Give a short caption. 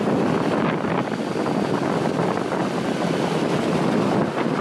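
Wind buffeting a microphone that is moving at road speed, over the rushing noise of engines and tyres on the road.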